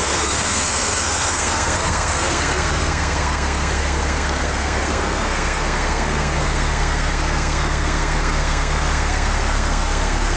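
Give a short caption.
NefAZ-5299 city bus running, its engine hum and road noise steady, heard from inside the bus.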